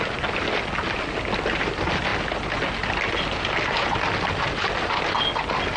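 Horses' hooves clip-clopping on a paved street as horse-drawn carriages pass, a busy run of irregular clacks over a steady low hum.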